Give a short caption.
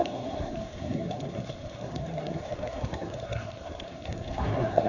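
Scuba regulator breathing underwater.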